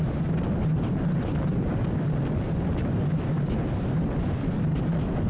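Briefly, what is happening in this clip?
CFMoto CForce 1000 ATV's V-twin engine running steadily under load at riding speed, with heavy wind buffeting on the microphone.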